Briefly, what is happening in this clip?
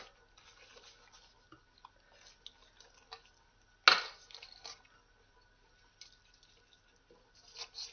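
Hands working spice mix into whole fish in a metal bowl: soft wet squishing and scattered small clicks.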